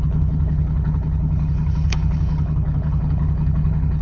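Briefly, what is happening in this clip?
A charter fishing boat's engine running steadily with a low, even drone.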